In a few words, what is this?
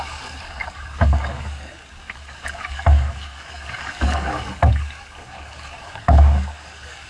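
boat hull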